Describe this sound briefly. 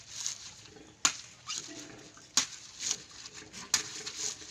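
A bolo knife striking a husked coconut again and again to crack it open.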